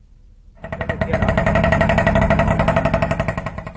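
A small vehicle engine running with a fast, even pulsing beat. It starts about a second in, grows louder, then fades near the end.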